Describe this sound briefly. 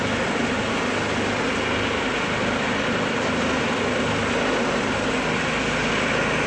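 Rescue helicopter running on the ground.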